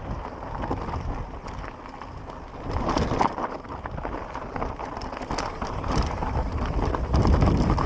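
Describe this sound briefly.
Mountain bike descending a rough, rocky dirt trail: tyres running over dirt and stones and the bike rattling over bumps, with many sharp knocks and a low wind rumble on the camera microphone.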